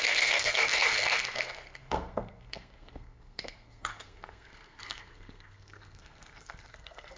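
Ice rattling fast and evenly inside a stainless steel cocktail shaker being shaken for about two seconds, then a single knock as the shaker is set down on the counter, followed by a few small metal clicks as its cap is worked off.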